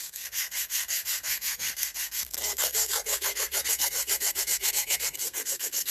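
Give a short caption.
High-speed rotary tool with a sanding drum grinding down welds on the cutter's metal blade, its whine dropping in pitch under load.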